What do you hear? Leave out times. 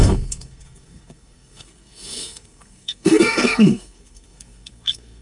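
Handling noises inside a car cabin: scattered knocks and rustles.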